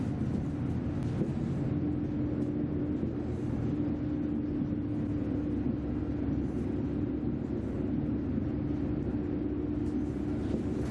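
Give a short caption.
Cabin noise of a V/Line Vlocity diesel railcar running at speed: a steady low rumble of engine and wheels on rail.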